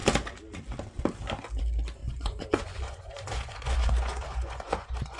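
Foil trading-card pack wrappers crinkling and crackling as hands pull packs from an opened box and work at a wrapper, with many sharp crackles and clicks.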